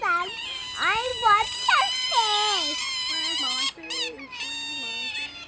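A group of Asian small-clawed otters calling together with high, wavering squeals and chirps, many voices overlapping almost without a break. These are begging calls for fish, which the onlookers call crying.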